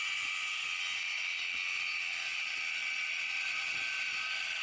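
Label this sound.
angle grinder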